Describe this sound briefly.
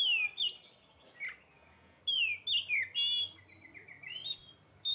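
Male Oriental magpie-robin (kacer) singing loud, varied whistled phrases: rising and falling notes and quick trills, separated by short pauses.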